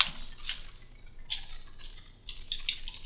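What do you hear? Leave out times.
Knife picking and cutting at the plastic shrink-wrap on a box, with a series of short, irregular scratchy clicks and scrapes.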